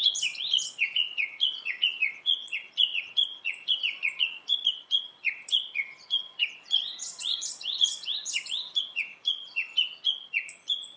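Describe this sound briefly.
Japanese bush warbler (uguisu) calling.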